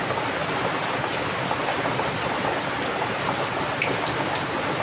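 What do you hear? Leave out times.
Steady heavy rain falling on a waterlogged garden and puddles.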